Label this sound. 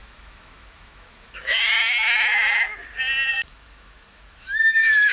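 goat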